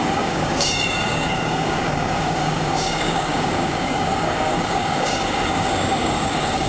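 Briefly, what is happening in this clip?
Kinkisharyo light rail train pulling into a station and slowing. A steady rolling and motor hum.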